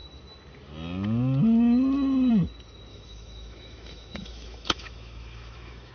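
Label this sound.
cow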